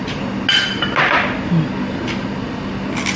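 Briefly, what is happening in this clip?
A small ceramic bowl set down on a glass tabletop: two sharp clinks.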